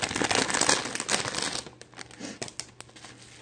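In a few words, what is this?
plastic bag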